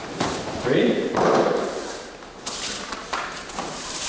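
Thuds and shuffling of bare feet and a body on a padded training mat during an aikido throw, with a voice heard briefly; the loudest sound comes about one and a half seconds in.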